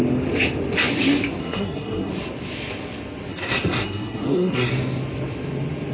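Low hum inside a moving trolleybus, with sharp knocks and rattles about half a second in and again about three and a half seconds in.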